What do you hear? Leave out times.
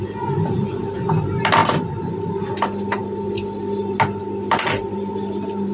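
Industrial sewing machine's motor humming steadily, with several sharp metallic clicks as the fabric and machine parts are handled.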